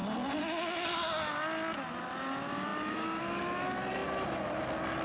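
A Ferrari F12tdf's naturally aspirated V12 and a McLaren Senna's twin-turbo V8 launching side by side in a standing-start drag race and accelerating hard. The engine note climbs in pitch and steps down at each upshift.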